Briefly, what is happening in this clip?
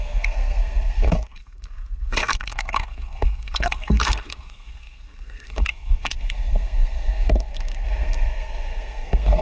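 Water sloshing and gurgling around a GoPro camera held in the sea.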